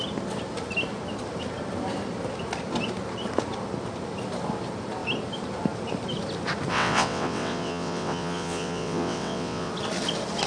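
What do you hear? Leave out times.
A brood of ten-day-old American Dominique chicks peeping constantly in short, high notes, with occasional rustles in the wood shavings.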